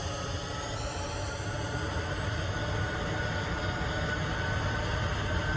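Jet airliner engines: a steady rushing noise with a whine that slowly rises in pitch, as at takeoff.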